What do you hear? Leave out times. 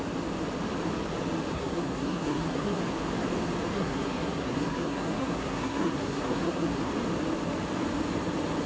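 Heavy diesel engines running steadily under load, chiefly the JCB JS210 crawler excavator's engine at close range as its bucket pushes a Tata 3718 tipper stuck in mud, with two brief knocks along the way.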